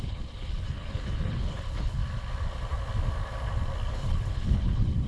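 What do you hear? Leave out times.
Wind buffeting the microphone of a bicycle coasting downhill, an uneven low rumble.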